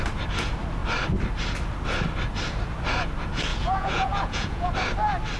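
On-pitch sound of a small-sided football match picked up by a player-worn action camera: brief shouts from players, occasional short knocks of footsteps and ball contacts, over a steady low rumble of wind and movement on the microphone.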